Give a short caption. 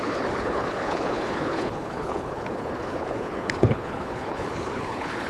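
Ocean surf washing steadily against a rocky shore, with wind buffeting the microphone. A few sharp clicks stand out.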